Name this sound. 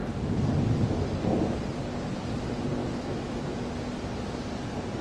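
thunder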